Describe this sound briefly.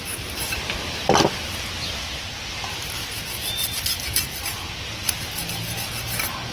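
Knife and pliers working on a wooden board while a stingray is skinned: scattered sharp knocks and clicks of the metal tools against the wood.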